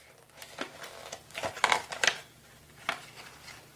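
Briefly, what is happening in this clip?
Retail packaging of a phone case being handled and pulled apart: irregular crinkling and rustling with many scattered sharp clicks and snaps.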